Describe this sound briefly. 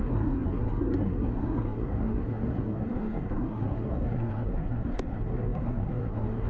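Harley-Davidson Road King's V-twin engine running steadily at highway cruising speed, heard from the rider's seat with wind and road noise mixed in.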